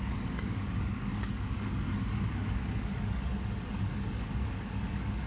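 A steady low hum with hiss, like a kitchen appliance or fan running, with two light clinks of a metal spoon against a stainless-steel pot, about a half and one seconds in.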